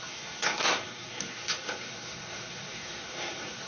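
A few light clicks and knocks as the metal back tray and plastic panels of an LCD monitor's backlight are handled and separated, the loudest about three quarters of a second in, then only faint handling.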